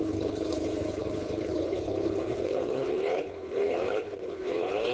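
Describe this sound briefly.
Evinrude E-TEC 60 hp two-stroke direct-injection outboard running steadily at idle.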